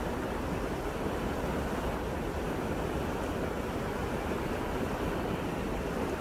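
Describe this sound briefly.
Steady rush of wind on the microphone mixed with road noise from a vehicle moving at speed on asphalt, with no engine note standing out.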